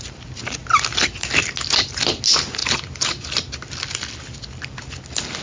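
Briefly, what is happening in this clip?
Shiny pink glossy slime being squeezed, stretched and folded by hand, giving off irregular sticky pops and crackles.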